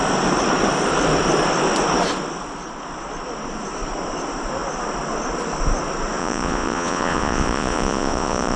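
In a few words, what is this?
insects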